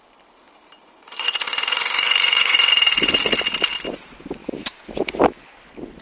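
Mamod Minor 1 toy steam engine's single oscillating cylinder running fast, a loud rapid rattling chatter with steam hiss that starts about one and a half seconds in and lasts about three seconds. It then breaks up into a few irregular knocks.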